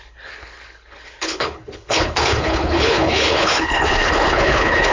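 A few clicks, then about two seconds in the six-cylinder diesel of a Northwest 80D power shovel starts being cranked over, a loud, steady rumble with a steady whine joining about a second and a half later. It is being fed fuel on the rack and briefly fires.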